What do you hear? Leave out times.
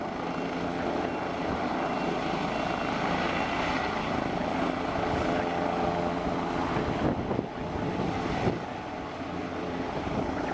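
Airbus H135 twin-turbine helicopter at lift-off power, rising into a hover and climbing away. A steady turbine whine sits over the noise of the main rotor and the Fenestron tail rotor.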